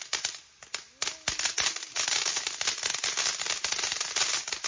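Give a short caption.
Consumer fireworks going off in a dense, continuous rapid crackle of pops.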